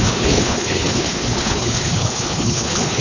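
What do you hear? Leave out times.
Steak and cheeseburger patties sizzling on a gas grill, a steady hiss, with wind rumbling on the microphone.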